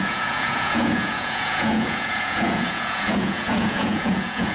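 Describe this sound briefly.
LMS Stanier Black Five steam locomotive no. 44806 pulling slowly away from a standstill.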